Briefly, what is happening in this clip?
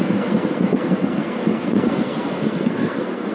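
A faint, muffled voice, likely a student answering from a distance, under steady low room noise.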